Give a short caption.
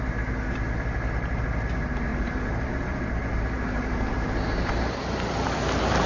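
Van engine running, a steady low rumble heard from inside the cabin.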